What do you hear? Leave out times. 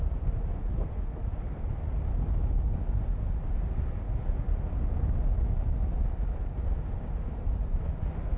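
Motorcycle being ridden on the road: the engine runs steadily under a continuous low rushing of wind and road noise.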